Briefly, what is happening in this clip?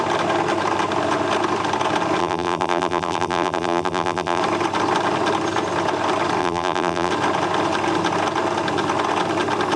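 A few sharp clicks of tool handling.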